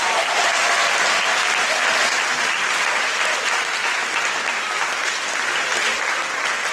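Audience applauding: many hands clapping in a dense, steady patter that eases off slightly toward the end.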